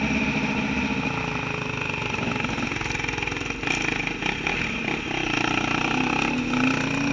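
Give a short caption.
Enduro dirt bike engine heard from the rider's own bike, revving up and easing off over and over as the throttle opens and closes and the gears change on a twisting trail.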